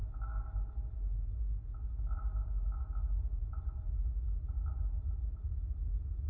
Lithuania, Kloviniai, cell tower's cable
cell tower's support cable recorded with contact microphones
3 July 2013, ~15:00